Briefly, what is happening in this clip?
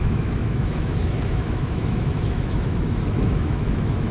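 Open-top tour bus driving along, its engine running steadily under road and air noise heard from the open top deck.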